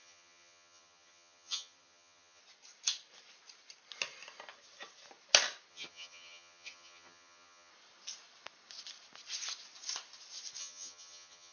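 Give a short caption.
Metal scissors snipping through an adhesive film patch and its paper backing: many short irregular snips.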